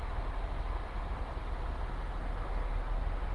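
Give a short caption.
Steady cabin noise of an Airbus EC130 T2 helicopter in cruise: its Arriel 2D turboshaft and rotors make a continuous low rumble with an even hiss above it.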